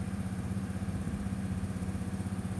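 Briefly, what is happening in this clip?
Case Poclain 90 tracked excavator's diesel engine running steadily as the boom and arm are worked, its note shifting a few times.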